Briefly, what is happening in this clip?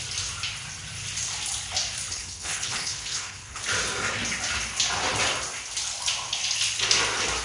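A toothbrush scrubbing teeth, faint.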